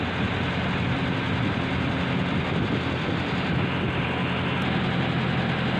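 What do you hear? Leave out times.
A fishing boat's engine running at a steady pace: a continuous mechanical drone.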